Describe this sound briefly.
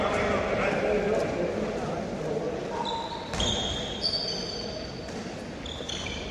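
Handball game sounds in a sports hall: the ball bouncing on the wooden court, many short high squeaks of players' shoes on the floor, and players' voices calling out, all echoing in the hall.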